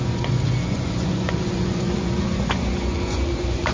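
A motor vehicle engine running steadily with a low hum, with a few faint ticks about a second apart.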